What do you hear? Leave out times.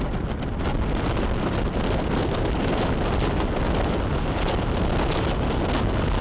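Steady driving noise inside a classic car on the move, engine and tyre noise mixed with wind rushing in through the open side window and buffeting the microphone.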